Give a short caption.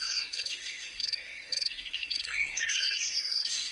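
Nature ambience: many birds singing in quick whistles and trills over a steady, evenly spaced chirping of insects.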